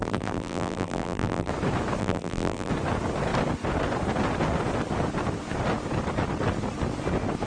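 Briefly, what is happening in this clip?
Speedboat under way: a steady engine hum under the rush of water along the hull, with wind buffeting the microphone.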